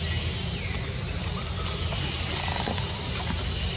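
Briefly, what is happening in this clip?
Forest ambience: a steady low rumble under a high hiss.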